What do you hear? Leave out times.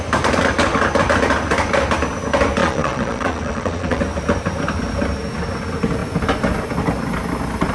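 Nissan R35 GT-R's twin-turbo V6 running quietly.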